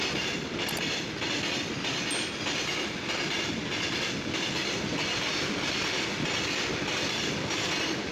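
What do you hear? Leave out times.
Indian Railways goods train of covered wagons passing close by behind an electric locomotive: a steady, regular clickety-clack of wheels over rail joints with running rumble.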